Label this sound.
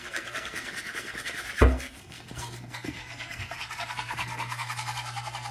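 toothbrush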